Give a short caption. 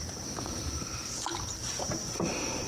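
Steady high-pitched insect buzz, with a few scattered knocks and taps.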